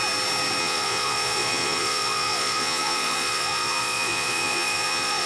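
CNC mill spindle running with its end mill cutting a disc: a faint, steady whine of several held tones over a hiss.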